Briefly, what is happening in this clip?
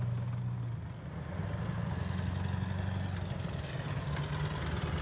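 A convoy of Warrior tracked infantry fighting vehicles driving past one after another, their Perkins V8 diesel engines and steel tracks running loud and low. The sound swells as each vehicle goes by and eases briefly between them.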